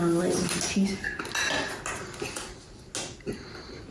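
Metal forks clinking against plates and each other in a few sharp, separate clinks as bread is taken off fondue forks and eaten.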